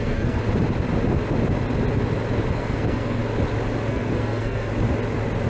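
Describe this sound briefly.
Yamaha XT1200Z Super Ténéré's parallel-twin engine running at a steady cruise, heard through buffeting wind noise on the bike-mounted camera's microphone.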